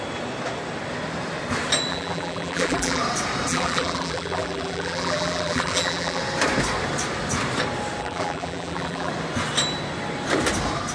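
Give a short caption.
Gur-ish DRM-ROLL automatic bag-on-roll machine running: steady mechanical noise from its sealing and perforating drums and two-lane winder.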